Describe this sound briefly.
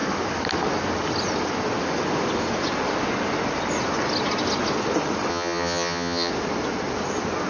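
Summer pondside ambience.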